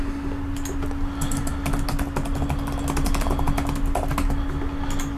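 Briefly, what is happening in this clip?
Typing on a computer keyboard: irregular key clicks as code is entered, over a steady low hum.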